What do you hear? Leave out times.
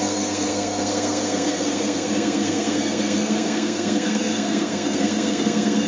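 FDB Maschinen Turner 250x550 bench lathe running with its chuck spinning while a cutter cuts the metal chuck key held in it.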